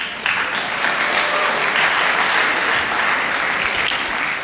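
Audience in a hall applauding, starting just after a moment of quiet, holding steady and tapering off near the end, with one brief sharp high sound about four seconds in.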